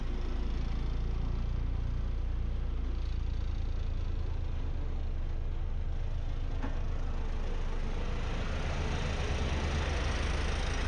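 Diesel engine of a 2005 Ingersoll Rand SD-100D single-drum roller running steadily as the machine drives over dirt. The sound turns duller as it moves away and fuller again near the end as it comes back close.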